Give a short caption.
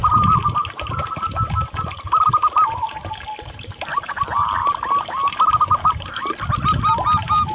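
Zebra dove (perkutut) cooing: repeated phrases of rapid staccato coos, each a quick run of notes.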